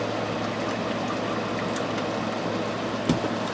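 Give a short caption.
Liquid cold-process soap batter pouring in a steady stream from a stainless steel pot into a plastic mixing bowl.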